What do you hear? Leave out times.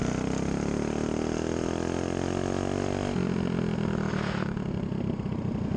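Coleman CT100U mini bike's Predator 212-based single-cylinder engine running hard at speed.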